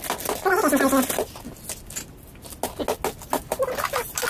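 Gift wrapping paper crinkling and crackling in irregular little bursts as a baby grabs and pulls at a wrapped present, with a short vocal sound about a second in.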